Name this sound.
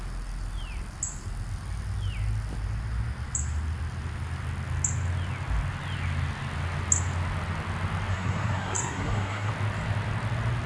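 hummingbird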